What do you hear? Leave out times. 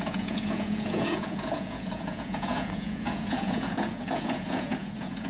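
Hidromek K4-series backhoe loader's diesel engine running steadily under digging load, with frequent sharp knocks from the backhoe bucket and arm working in the stony soil.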